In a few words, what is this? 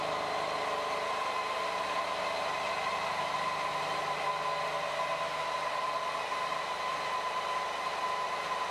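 motorcycle engine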